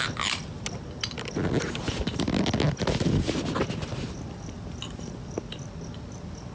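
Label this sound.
handling noise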